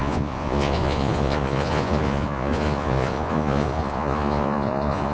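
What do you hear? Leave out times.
Steady running noise of a Hong Kong tram mixed with street traffic, heard from the tram's upper deck, a low hum under a constant rushing noise.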